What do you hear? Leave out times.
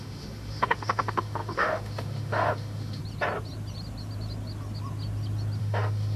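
Newborn chicks peeping.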